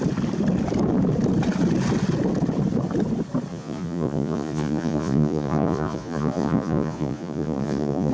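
Strong river wind buffeting the microphone: a loud rushing noise that rises and falls, over the wash of choppy river water.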